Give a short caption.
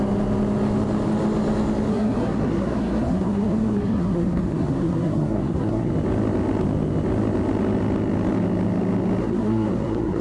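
Sport motorcycle engine running steadily at cruising speed, heard on board over road and wind rumble. Its pitch holds level.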